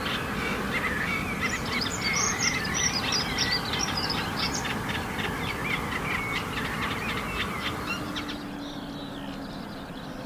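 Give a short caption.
Dawn chorus of many songbirds singing at once over a reedbed, a dense mix of chirps and trills.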